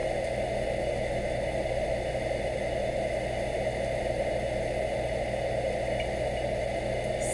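A steady mechanical whir with a low hum underneath, unchanging throughout, with no separate knocks or clicks.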